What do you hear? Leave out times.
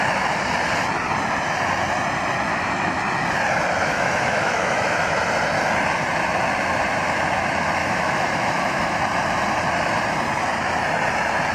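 Handheld gas soldering torch burning steadily, its flame heating a copper pipe to soldering temperature while solder is fed to the joint.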